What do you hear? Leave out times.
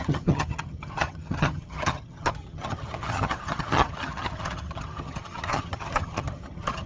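Carded Hot Wheels packages, cardboard with plastic blisters, clacking and rustling as they are flipped through on peg hooks. Irregular clicks throughout.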